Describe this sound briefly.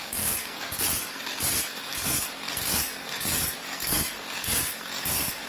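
Sawmill band saw blade being sharpened on a grinding-wheel sharpening machine.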